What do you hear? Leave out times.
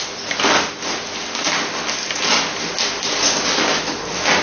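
Crinkling and rustling of a thin nylon Ortlieb compression dry bag as a jacket is stuffed into it and the bag is handled, with irregular crackles and small handling clicks throughout.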